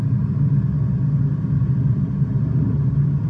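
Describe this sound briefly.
Steady low rumble of simulated airliner engine and airflow noise in an Airbus A320 flight simulator cockpit during a descent, even in level throughout.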